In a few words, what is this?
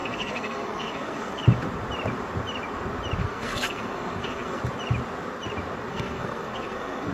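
insect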